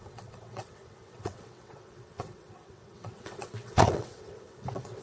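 Handling noise: a series of sharp knocks and taps, the loudest about three and a half seconds in, over a faint steady buzz.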